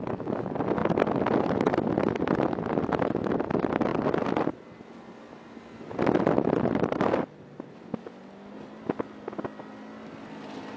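Car driven on a dirt and grass course, heard from a microphone mounted on the outside of the body. For about five seconds wind rushes loudly over the microphone, mixed with dirt spray. A second short rush comes near the middle; after that the engine runs at a steady pitch with scattered sharp ticks.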